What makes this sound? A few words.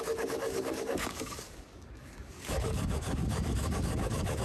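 hand saw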